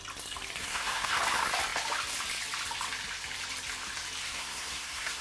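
A block of pressed tofu going into hot oil for deep frying, sizzling at once. The sizzle swells over the first second or two, then settles into a steady bubbling fry as the water in the tofu boils off into the oil.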